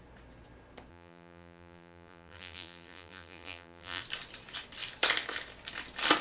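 A foil trading-card pack wrapper crinkling as it is torn open by hand. The crackling starts about two and a half seconds in and comes in irregular bursts, loudest near the end.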